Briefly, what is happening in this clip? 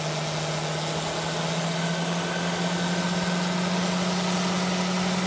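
VAZ 2106's four-cylinder engine held at high revs during a burnout, spinning the rear wheels in a cloud of tyre smoke.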